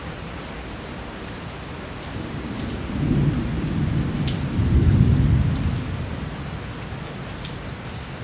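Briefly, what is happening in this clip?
Steady heavy rain falling on a city street and rooftops during a thunderstorm, with sharp drip ticks close by and thunder rumbling low throughout.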